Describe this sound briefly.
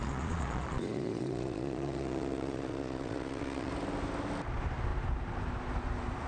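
Engines and exhausts of muscle cars driving past, a deep rumble with engine notes that rise and fall as they rev, heard in several short cuts.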